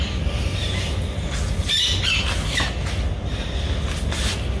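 A bird squawking in short calls, clustered about two seconds in, over a low steady background rumble.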